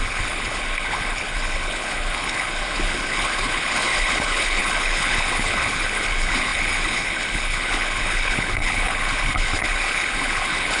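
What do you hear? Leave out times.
Steady rushing of a flood-swollen river's waves around a kayak, heard from a camera mounted low on the boat.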